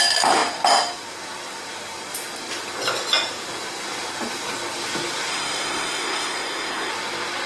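A few sharp clinks of metal against a small saucepan in the first second, then a few lighter knocks. After that comes a steady faint hiss from the pan of hot sugar syrup with chocolate pieces in it.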